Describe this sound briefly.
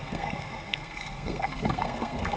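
Underwater sound of a scuba diver breathing through a regulator, heard through a GoPro housing.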